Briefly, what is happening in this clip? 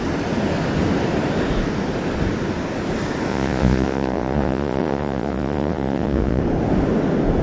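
Ocean surf washing on the beach, swelling several times as waves break, with wind rumbling on the microphone.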